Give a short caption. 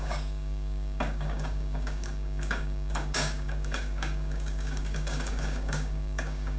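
Plastic and metal parts of a battery cell-holder bracket clicking and knocking as they are handled and fitted together: a few scattered clicks.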